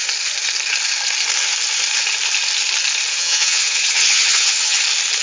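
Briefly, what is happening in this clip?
Minced-meat meatballs sizzling in a cast iron pan over a small wood fire.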